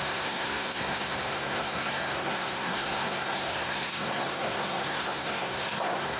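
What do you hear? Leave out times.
Tomato sauce simmering in a frying pan over a gas flame, a steady sizzling hiss with fine spitting and bubbling.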